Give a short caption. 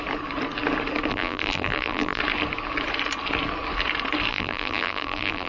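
Trek Fuel EX 7 full-suspension mountain bike riding over a gravel singletrack: tyres running on loose stones and the bike rattling, with many sharp clicks and knocks over a steady hum.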